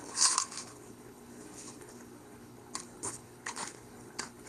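Lead 3/0 removable split shot rattling in a small plastic container as one shot is tipped out, with a louder clatter about half a second in. A few scattered light clicks follow.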